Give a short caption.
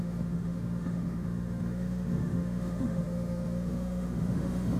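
Snowmobile engine running at a steady, even speed while towing a loaded cargo sled over packed snow.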